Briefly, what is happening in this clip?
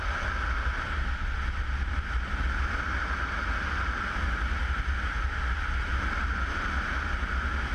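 Steady wind rush over the camera microphone and the engine of a Honda CBR motorcycle running at road speed.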